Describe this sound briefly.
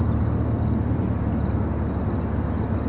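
A steady, high insect chorus over a low, steady drone from the distant light aircraft's engine idling as it taxis.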